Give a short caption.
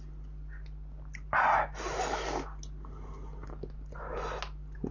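Close-miked eating noises while snail meat is pulled from the shell: a few small clicks and crackles, and two hissing breaths.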